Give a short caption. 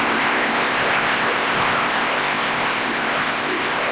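Sustained applause from a large concert-hall audience, a dense, even wash of clapping that holds steady throughout.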